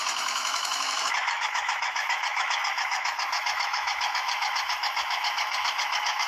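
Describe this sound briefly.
Small DC motor and gearing of a homemade toy tractor running as its paddle wheels churn through dry soil, a continuous rattling whir.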